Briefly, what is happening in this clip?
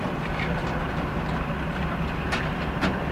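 Heritage diesel train running steadily: a continuous low engine and rail drone, with a few sharp isolated clicks scattered through it.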